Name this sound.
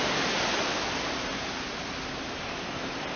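ocean waves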